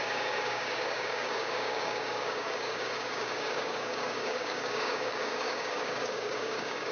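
Milling machine spindle running steadily with an even hum while a centre drill is fed down to spot the first hole of a bolt circle.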